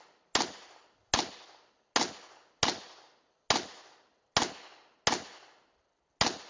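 Semi-automatic pistol fired in a steady string, about ten sharp shots roughly one every three-quarters of a second, each followed by a short echo dying away.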